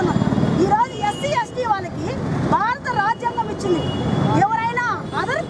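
Speech: a woman speaking Telugu continuously into reporters' microphones, over a low rumble of street noise.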